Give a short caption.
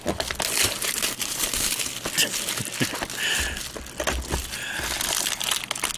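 Plastic wrapping being torn and crinkled off a sealed box of trading cards, a long run of crackling, with knocks and thumps of the cardboard box being handled.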